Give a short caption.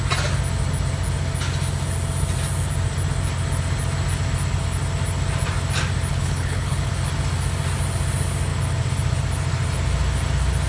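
A vehicle engine, most likely the parked box truck's diesel, runs at a steady low idle.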